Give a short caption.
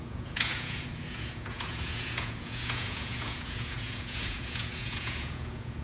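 Marker pen scratching and rubbing across paper on a wall in a series of short strokes.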